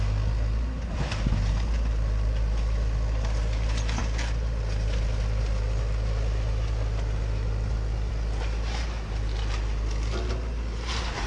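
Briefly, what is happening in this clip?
Hyundai excavator's diesel engine running steadily with a deep hum.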